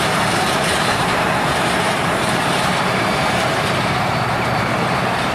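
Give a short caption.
Heritage electric streetcar running on its rails: a steady rumble of wheels and running gear with a faint high whine.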